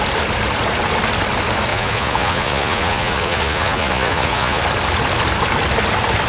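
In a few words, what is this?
stream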